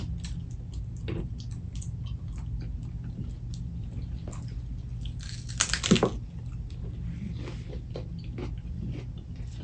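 Close-miked bite into a lettuce-wrap chicken sandwich: one loud crisp crunch about five seconds in, with quieter chewing and mouth clicks before and after.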